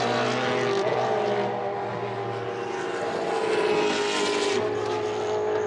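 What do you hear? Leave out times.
Historic racing car engines on a circuit, several cars in turn, their engine notes sweeping down under braking and downshifts and rising again under acceleration.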